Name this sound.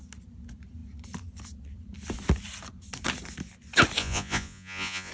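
paper handling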